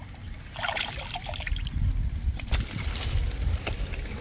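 Muddy water sloshing and splashing as hands grope through a shallow mud puddle for fish, with wet squelching steps as the wader climbs out of the mud, over a low rumble that builds from about one and a half seconds in.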